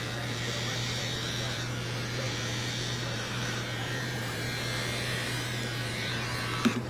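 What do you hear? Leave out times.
Small cordless pet clipper buzzing steadily as it trims the fur between a cat's paw pads.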